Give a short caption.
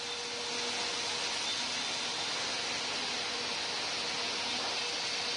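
Goodtek HS-635ARDB high-speed double-sided wood planer running: a loud, steady whirring noise from its spinning cutterheads, with a constant hum through it.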